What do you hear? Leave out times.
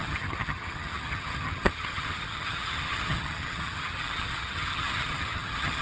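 Kiteboard running over choppy water with wind buffeting the camera's microphone: a steady rush of wind and water, broken by several sharp knocks.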